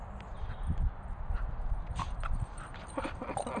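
Irregular low thuds and rustling from a small terrier's paws running across grass, with a few short, sharp noises in the second half.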